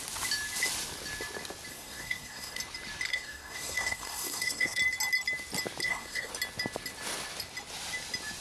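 A small bell on a hunting dog's collar jingling in quick, irregular rings as the dog runs and quarters through the cover, over the rustle of brush and dry grass.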